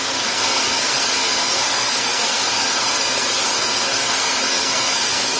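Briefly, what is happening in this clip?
Citizen Cincom M16-VIII Swiss-type CNC lathe running: a steady hiss with several steady whining tones.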